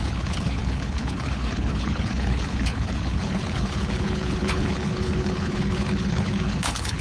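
Wood fire crackling in a small camp wood stove: scattered sharp pops over a steady low rumble, with a burst of several crisp cracks about six and a half seconds in.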